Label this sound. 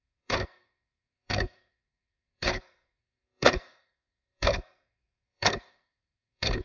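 clock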